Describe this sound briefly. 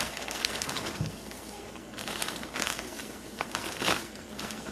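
Plastic zip-top freezer bag crinkling and rustling in irregular bursts as it is handled, lifted and closed.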